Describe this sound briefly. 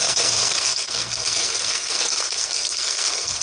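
Plastic bag handled and crinkled.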